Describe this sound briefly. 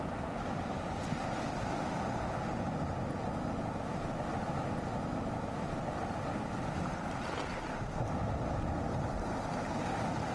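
Steady rush of sea surf breaking on the shore, mixed with wind rumbling on the microphone.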